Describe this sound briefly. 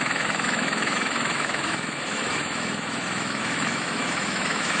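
Steady turbine engine and rotor noise from CH-53-type heavy-lift military helicopters running on the ground.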